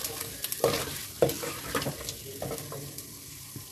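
Raw chicken pieces being stirred with a spoon in a clay handi of hot oil and fried onion paste, sizzling as they sear at the start of the bhunai. A handful of spoon scrapes and knocks against the pot come through, then the stirring quietens toward the end.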